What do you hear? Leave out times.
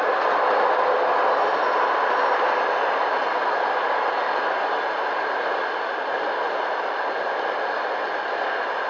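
A passenger train hauled by a ChS4 electric locomotive rolling past at speed: a steady rumble of the coaches' wheels.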